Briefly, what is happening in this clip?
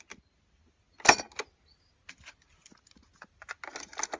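Piano-key transport controls and cassette door of a Philips N2517 cassette deck clicking and clacking as a cassette is loaded.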